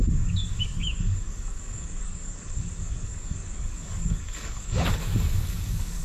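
A spinning rod being cast: a quick swish about four and a half seconds in as the rod whips forward and the feeder flies out. Under it are a steady low rumble, a thump at the start, a few short bird chirps about half a second in, and a steady high insect trill.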